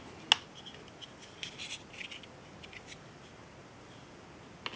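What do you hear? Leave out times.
Irregular sharp clicks and taps of small plastic parts being handled, a dozen or so spread out with quiet between them: the plastic housing of an LED inspection lamp being worked on and snapped closed.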